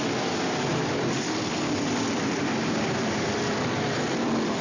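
Several pure stock race cars' engines running together on a dirt oval track, a loud, steady drone of mixed engine notes.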